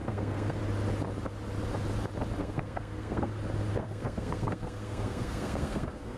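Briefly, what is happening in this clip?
Riding in the open wood bed of a 1966 Chevrolet pickup truck: steady engine hum and road noise, with wind buffeting the microphone and a constant clattering rattle of the bed and loose bolts.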